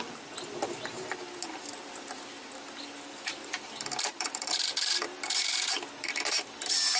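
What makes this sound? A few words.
cordless drill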